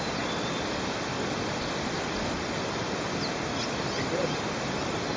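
Steady, even outdoor background hiss with no clear event in it, and a few faint short high chirps about three and a half seconds in.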